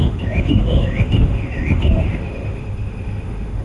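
Birds chirping in quick rising and falling calls, with one held whistle about two seconds in. Under them are hiss and several low thumps from an old, worn film soundtrack.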